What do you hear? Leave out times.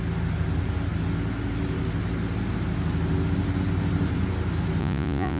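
Steady low mechanical hum holding several level tones, unbroken throughout.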